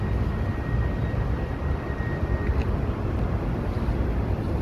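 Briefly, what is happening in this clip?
Wind rumbling steadily on a phone's microphone.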